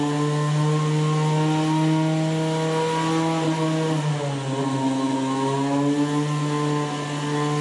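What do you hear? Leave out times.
Small rotary (Wankel) engine running on biodiesel at a steady pitch.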